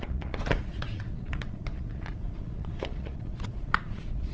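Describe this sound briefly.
A tarot deck being shuffled.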